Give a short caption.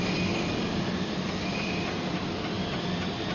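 1500 W laser welding machine welding a metal tube turning in a rotary chuck.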